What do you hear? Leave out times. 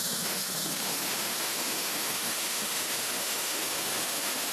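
Angle grinder with a grinding disc working against steel at the tack welds of a square tube.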